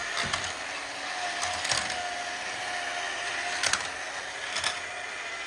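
Tomy Thomas' Race on the Rails toy train set running: its battery-driven lift whirs steadily while the small plastic engines roll along the plastic track, with several sharp plastic clicks and clacks.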